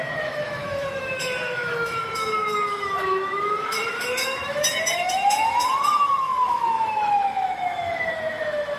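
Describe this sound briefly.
Fire truck siren sounding a slow wail.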